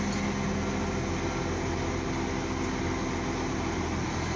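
Diesel engine of a Tadano 120-ton mobile crane running steadily as the crane lifts a bundle of steel rebar.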